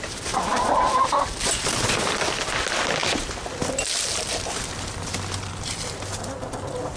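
Backyard chickens clucking as a handful of treats is scattered for them. A rustling spatter of grain lands on the wood chips about three and a half seconds in.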